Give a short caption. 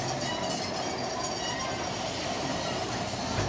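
Big Thunder Mountain Railroad mine-train roller coaster rolling along its track, a steady rattling run with faint wheel squeal.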